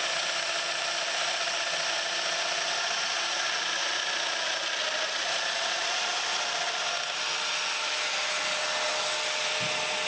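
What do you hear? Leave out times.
A few short bursts of noise.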